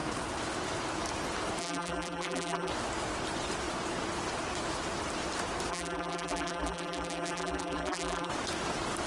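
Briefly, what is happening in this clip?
Steady rain falling on a surface: an even hiss with scattered sharp drop ticks.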